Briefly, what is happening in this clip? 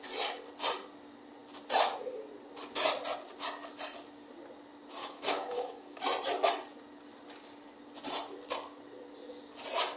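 A kitchen knife shredding a raw cabbage held in the hand.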